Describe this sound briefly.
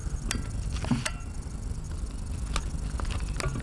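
Lever-action grease gun being pumped into the grease nipple of a variable pitch propeller hub, giving irregular metallic clicks and short squeaks of the lever, over a steady low rumble. This is the hub being filled with grease until it works out at the blade pivots.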